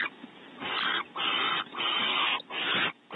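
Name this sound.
barn owl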